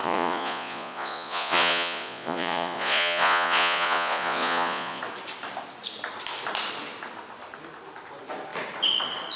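Table tennis ball being struck back and forth over the table, heard as short, clear pings, with a quick run of about five, roughly two a second, near the end. A louder stretch of noise and voices in the hall comes between about one and a half and four and a half seconds in.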